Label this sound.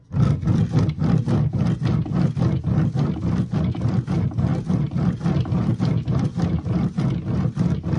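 sifting screen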